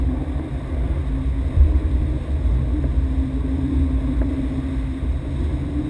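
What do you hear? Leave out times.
IMOCA 60 racing yacht sailing fast at sea: water rushing along the hull and wind buffeting the deck-mounted microphone, with a low wavering hum that comes and goes.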